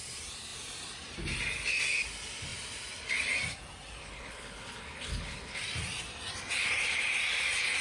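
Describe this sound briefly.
Soldering torch on a hose from a gas tank.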